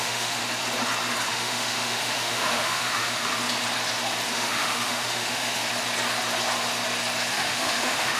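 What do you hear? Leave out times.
Aquarium filter and pump running, a steady rush of moving water over a low electrical hum, with a few brief louder moments.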